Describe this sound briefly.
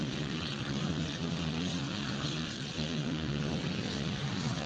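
Several motocross bikes' engines revving out on the track, a loud continuous mix of engine noise. Their pitch keeps rising and falling as the riders open and close the throttle and shift.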